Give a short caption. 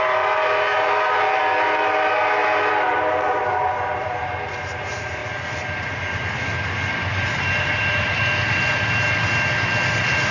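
Horn of a Norfolk Southern GE D9-44CW diesel locomotive sounding the grade-crossing signal of long, long, short, long blasts as the train approaches, with the locomotive's low rumble underneath.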